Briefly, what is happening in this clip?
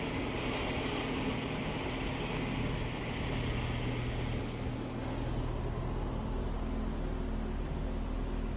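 Car engine running as the car pulls away from a drive-thru window and drives off slowly, a steady low hum.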